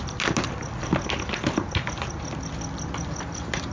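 Bullmastiff puppy eating dry kibble from a hole torn in the food bag: irregular crunches and crackles of kibble and the bag's plastic as she chews.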